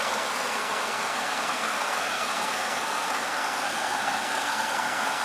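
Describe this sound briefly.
Kubota tractor's diesel engine running steadily as it pulls a round baler through rice straw.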